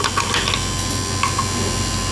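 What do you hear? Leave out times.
Plastic toy parts being handled.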